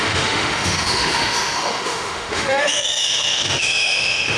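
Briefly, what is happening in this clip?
A basketball bouncing and being dribbled on a wooden court during play, with players' shouts and calls, all echoing in a large sports hall.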